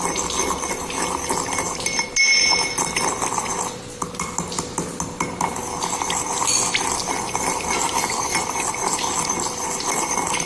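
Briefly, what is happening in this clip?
Pestle stirring and rubbing round a porcelain mortar through a wet powder-and-water mixture.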